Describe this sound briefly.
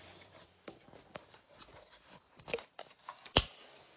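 Handling noise: light rustling and scattered small clicks.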